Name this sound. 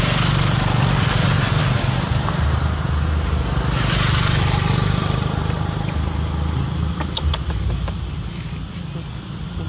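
road traffic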